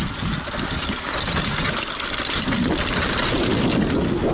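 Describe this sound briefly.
Mountain bike ridden along a dirt singletrack through tall grass, heard from a bike-mounted camera: a continuous low rumble of wind and tyre noise, with frequent rattles and clicks from the bike over bumps.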